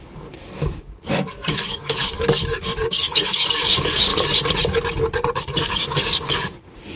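A wire whisk beating hot sugar syrup that has turned white and foamy for bee fondant, its wires scraping against the pot in fast, continuous strokes. The whisking starts about a second in and stops shortly before the end.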